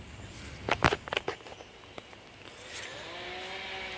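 Hands rustling freshly pulled radishes and their leafy tops over a fabric grow pot of soil, with a few sharp crackles about a second in. Near the end a faint, steady pitched tone comes in.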